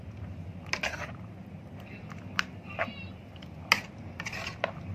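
Metal spoon stirring thick yogurt raita in a bowl, with scattered sharp clinks of the spoon against the bowl and short scrapes. A brief high squeak comes about three seconds in.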